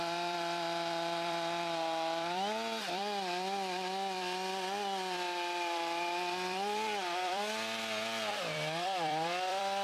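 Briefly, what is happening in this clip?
Stihl MS 500i fuel-injected two-stroke chainsaw at full throttle, cutting deep into a large jarrah hardwood log.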